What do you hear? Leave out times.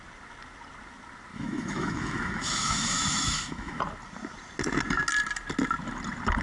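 Scuba diver breathing through a regulator underwater.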